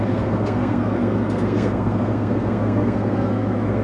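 Steady low mechanical hum with an even hiss over it, unchanging throughout, as from a kitchen fan or motor running.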